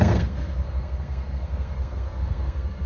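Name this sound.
crane engine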